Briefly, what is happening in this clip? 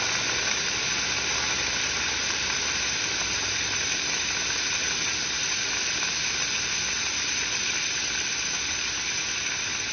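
Compressed-air blow gun blasting air at the scooter's final-drive case, a steady hiss.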